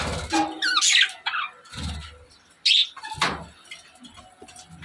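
Budgerigars chirping: several short, sharp calls, the loudest about two and a half seconds in, among a few soft low thumps.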